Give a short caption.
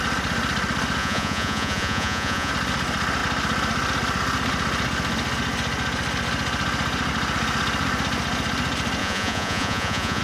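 Miniature 7¼-inch gauge BR Class 03 shunter outline locomotive running along the track.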